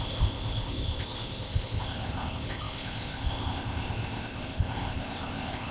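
Angle grinder grinding down a steel rail at a fresh rail weld, a steady high whine over the rasp of the disc biting the metal.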